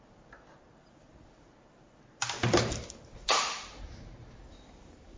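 Objects being handled on a workbench: a short rattling clatter about two and a half seconds in, then a sharp scrape a second later that trails off.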